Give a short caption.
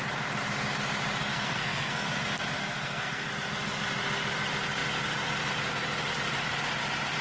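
Diesel engine of a truck-mounted crane running steadily at a constant pitch, a low, even hum.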